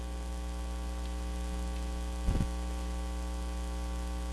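Steady electrical mains hum, a buzzing drone with its stack of overtones, with one brief low thump about two and a half seconds in.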